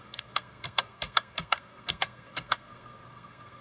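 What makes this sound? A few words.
computer keyboard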